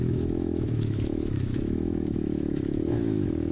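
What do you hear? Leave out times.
Apollo RFZ 125cc pit bike's air-cooled four-stroke single-cylinder engine running under load while riding.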